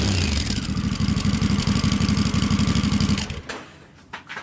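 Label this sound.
motorcycle engine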